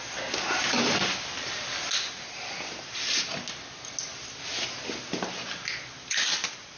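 Ferrocerium fire stick struck with its scraper to light alcohol stoves: a couple of short, sharp scrapes near the end, with scattered handling clicks and knocks before them.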